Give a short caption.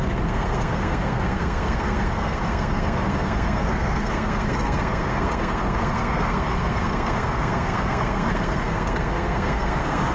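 Steady in-cabin driving noise of a 1957 Buick Estate Wagon cruising on the freeway: the V8 engine, tyres and wind blend into an even, low rumble with no change in speed.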